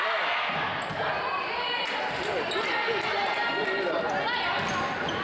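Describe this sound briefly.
Volleyball rally on a hardwood gym court: the ball struck several times with sharp smacks, sneakers squeaking on the floor, and voices calling out in the large hall.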